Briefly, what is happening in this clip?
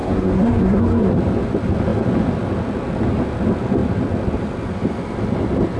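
Wind buffeting the camcorder microphone: a steady, dense low noise with no letup.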